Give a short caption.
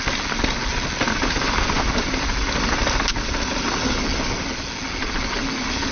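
Mountain bike riding fast down a dirt trail: steady wind rush on the microphone over the rumble of tyres on dirt and the rattle of the bike.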